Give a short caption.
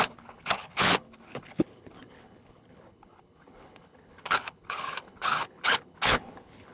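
Cordless driver run in short bursts, snugging down the hose clamps on a barbed fitting in 1¼-inch poly water line. Two longer runs come first.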